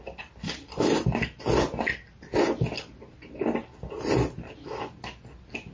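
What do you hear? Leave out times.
A person slurping and chewing spicy Korean ramyeon noodles.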